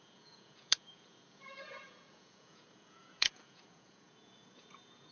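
A few sharp clicks of a computer mouse over a faint steady room hiss: one about a second in, a quick double click in the middle and another at the very end. A faint short chirp-like sound comes around two seconds in.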